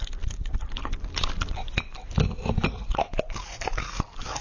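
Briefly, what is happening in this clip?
A border collie crunching and chewing through the crisp shell of a whole roasted prawn close to the microphone: a dense, continuous run of crackling bites.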